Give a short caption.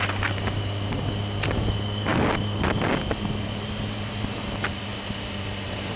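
Motorcycle engine running at a steady, even speed under wind noise on the microphone.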